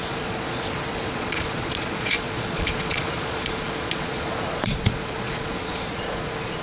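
Small metal clicks and taps as a steel clip is worked into place by hand inside a cast metal nightlatch case. There are scattered light clicks, with the sharpest pair just after halfway.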